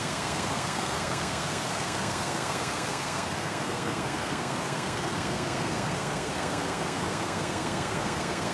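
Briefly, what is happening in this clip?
Spring-fed waterfall pouring down a rocky canyon wall and tumbling over rocks below: a steady, even rush of falling water.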